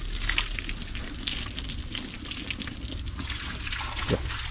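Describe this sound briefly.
Running water trickling and splashing steadily, with many small splashes through it.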